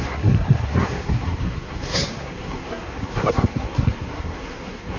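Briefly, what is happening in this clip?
Walker's footsteps on a grassy path, with jacket fabric rubbing against a phone microphone in a chest pocket.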